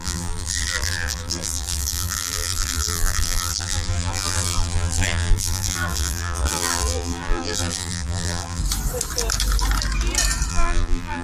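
Aerosol spray-paint cans hissing in several short bursts, a second or two each, with sharp clicks and the rattle and clink of handled cans.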